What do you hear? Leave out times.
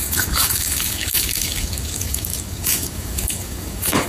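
Thick, sticky slime being squeezed and stretched by hand, giving irregular wet squishes and crackling clicks.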